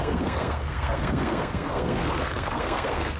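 Small boat moving on the water: a steady low drone under a constant rush of water and wind on the microphone.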